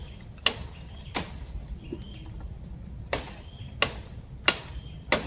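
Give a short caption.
About seven sharp snaps at uneven spacing as tree branches and twigs are pulled and broken by hand. A faint short chirp repeats in the background.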